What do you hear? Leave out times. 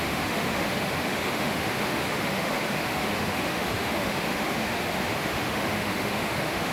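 Steady rain falling on leafy trees, an even, unbroken hiss that neither swells nor fades.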